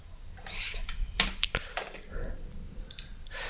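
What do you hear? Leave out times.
A handful of sharp computer mouse and keyboard clicks at irregular intervals.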